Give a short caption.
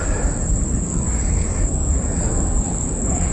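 Summer creekside ambience: a steady, high-pitched insect drone.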